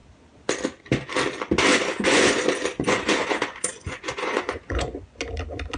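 Loose LEGO bricks clattering as a hand rummages through a plastic bin of pieces, in a dense rattle after a brief lull at the start; near the end it thins to scattered clicks of bricks being handled.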